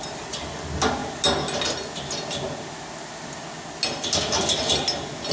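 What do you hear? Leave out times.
Metallic clinks and knocks of steel hitch parts being handled.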